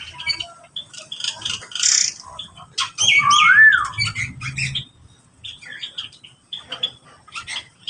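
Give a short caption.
Mixed flock of caged songbirds calling in an aviary.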